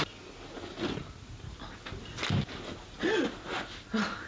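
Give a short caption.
Rummaging through a handbag: rustling and crinkling of its contents in scattered short bursts.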